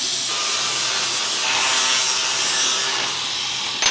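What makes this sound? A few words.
plasma cutter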